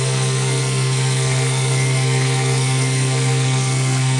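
CNC grinding spindle running steadily, its wheel grinding a white slab under sprays of coolant water: a strong low hum with a constant hiss over it.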